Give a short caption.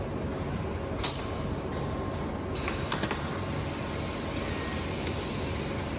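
Clamps on a steel welding jig being set, over a steady workshop hum.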